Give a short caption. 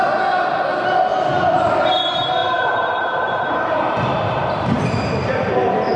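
Basketball bouncing and dribbling on a hardwood gym floor during a game, under indistinct players' voices, all echoing in a large hall.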